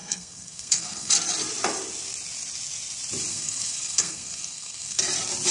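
Beef burger patties sizzling on a gas grill while a metal spatula scrapes and clacks against the grates as the patties are flipped, several sharp knocks over a steady hiss.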